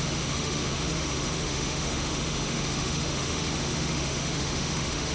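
Helicopter in flight: a loud, steady drone of rotor and turbine with a strong low hum.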